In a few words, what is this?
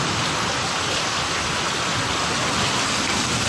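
rain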